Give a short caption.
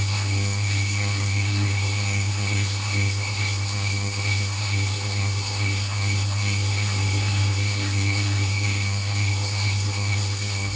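Motor-driven meat grinder running steadily as it grinds chocolate wafers: a constant low hum with a thin high whine above it.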